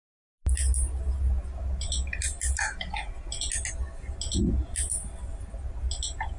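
Irregular clicks of a computer mouse and keyboard keys, starting about half a second in, over a faint low steady hum.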